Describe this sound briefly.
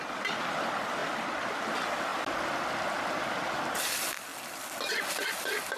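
A wood fire crackling, with a steady hiss and occasional sharp pops.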